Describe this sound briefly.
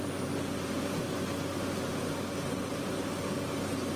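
Single Pratt & Whitney PT6A turboprop engine and propeller of a Cessna 208B Grand Caravan, droning steadily in flight, heard inside the cockpit.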